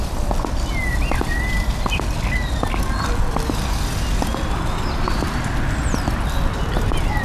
inside the pool, mariborski otok - with clogs ...
walking, dry leaf here and there, winds, two boys skating in smaller pool, birds